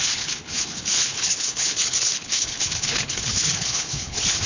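Sheets of aluminum foil crinkling and rustling as they are handled and smoothed flat by hand, a dense run of fine crackles.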